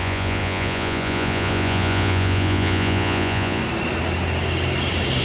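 Road traffic: a concrete mixer truck's diesel engine running with a steady low hum as it drives along, with motorbikes passing.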